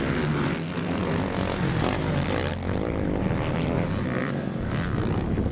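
Motocross dirt-bike engines racing around the track, droning loudly with the pitch sliding up and down as riders work the throttle.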